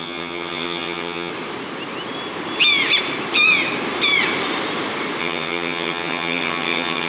Peten, Guatemala - La Danta nature soundscape